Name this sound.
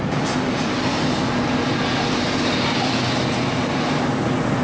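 engine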